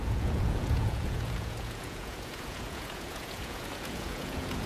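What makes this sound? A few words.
thunderstorm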